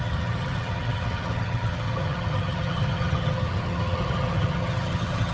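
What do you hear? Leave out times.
Diesel engine of a Komatsu D31 crawler bulldozer running steadily while it pushes dirt.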